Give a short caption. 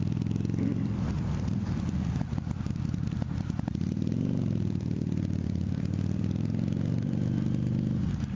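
Harley-Davidson V-Rod Muscle's liquid-cooled V-twin with Vance & Hines Competition Series slip-on exhausts, pulling away and riding through city traffic, its note rising and falling in pitch several times as the rider accelerates, shifts and rolls off. Heard through a microphone inside the rider's helmet.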